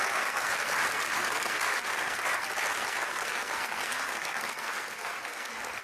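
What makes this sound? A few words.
applause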